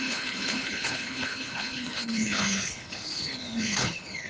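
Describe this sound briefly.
NEMA 17 stepper motor driving a 3D-printed cycloidal gearbox.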